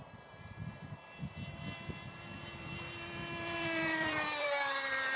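Small RC speed plane's engine and propeller whining at full speed on a fast pass. It grows louder toward the pass about four seconds in, then its pitch drops as it goes by, the Doppler shift from which the speed app reads about 108 mph.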